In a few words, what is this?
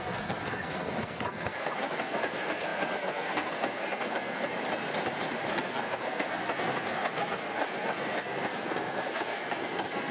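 steam train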